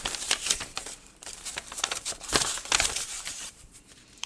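Sheets of paper rustling and crinkling as they are unfolded and handled, in irregular strokes with a louder flurry about two and a half to three seconds in, then dying down near the end.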